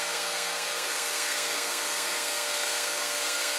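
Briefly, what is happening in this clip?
Spray wand driving a fan of water onto a fabric pillow, a continuous loud hiss of spray with the steady hum of the machine's pump motor underneath.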